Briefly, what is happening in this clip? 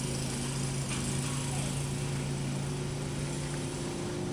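A small engine running steadily with an even hum.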